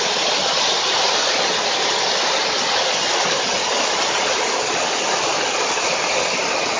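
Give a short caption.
Lake water pouring over the concrete overflow edges of a dam into a square drop shaft, a steady rushing spill.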